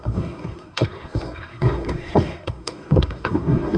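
Close-up handling noise of hands working on a white frame and a string of fairy lights, with a few light taps and clicks; the sharpest click comes about halfway through.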